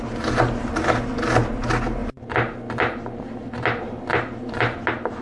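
Chef's knife chopping on a bamboo cutting board. First come soft, quick taps as onion is minced. After a brief dropout about two seconds in, sharper knocks follow, about two a second, as garlic cloves are chopped.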